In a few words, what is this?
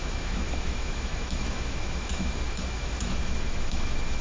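computer mouse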